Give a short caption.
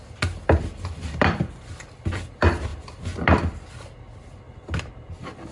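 Rolling pin working dough into flat rounds on a wooden counter.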